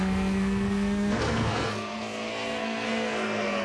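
Car engine running at steady high revs, with a short rough burst of noise about one and a half seconds in, after which the pitch steps up slightly.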